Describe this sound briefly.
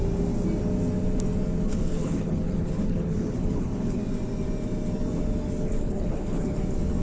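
Cabin sound of an IVECO Crossway LE bus under way.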